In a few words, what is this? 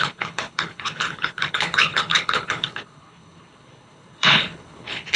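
spoon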